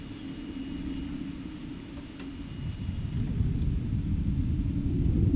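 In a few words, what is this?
dog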